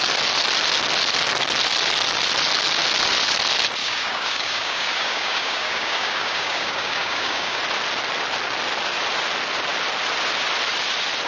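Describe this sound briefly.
Wind rushing over a motorcycle-mounted camera's microphone at highway speed.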